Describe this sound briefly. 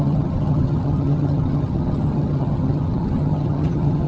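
Steady low roar of an Airbus A380 in flight: its Engine Alliance GP7200 turbofans and the airflow over the fuselage, heard inside the passenger cabin.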